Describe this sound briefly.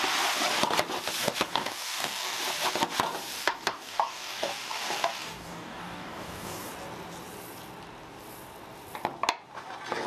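Fish cake, onion and carrot stir-frying in a wok: a loud sizzle, with a wooden spatula scraping and knocking against the pan.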